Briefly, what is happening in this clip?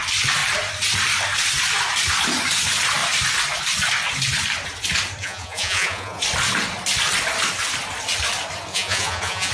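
Someone wading through floodwater on an indoor floor.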